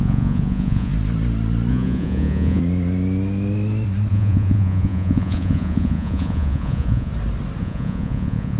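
A car engine accelerating past, its pitch rising for a few seconds, then running steadily before fading away.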